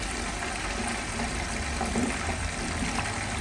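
Sweet-and-sour sauce thickened with cornstarch simmering in a pot while being stirred with a silicone spatula: a steady hiss with a low rumble underneath.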